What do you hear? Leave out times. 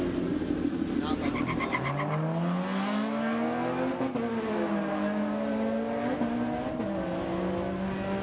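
Cars accelerating hard down a drag strip. Their engines rev with pitch climbing and dropping back at each gear change, and more than one engine is heard at a time.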